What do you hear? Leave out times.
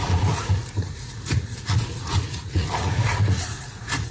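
Wooden spoon stirring and pressing thick rice fufu dough in a non-stick saucepan on a gas hob.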